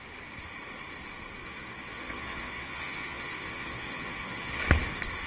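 Whitewater rapids rushing steadily around a kayak in the current, with one sharp thump about four and a half seconds in.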